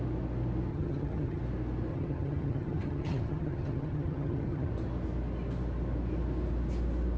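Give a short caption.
Steady low rumble and hum inside the passenger cabin of a Series 500 Shinkansen, with a few faint clicks.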